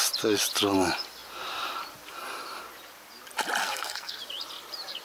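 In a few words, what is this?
bird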